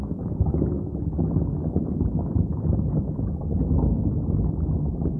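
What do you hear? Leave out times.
Muffled underwater water noise: a steady low rumble and sloshing with no high end, as picked up by a camera held under the sea surface.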